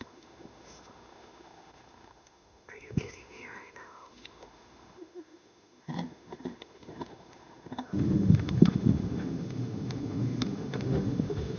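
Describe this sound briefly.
Hushed whispering voice with a few sharp knocks and rustles, like a phone being handled.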